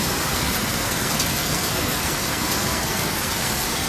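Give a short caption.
Heavy rain falling steadily, an even hiss of drops.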